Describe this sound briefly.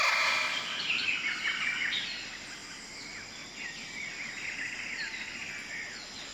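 Bird-like chirps and calls throughout.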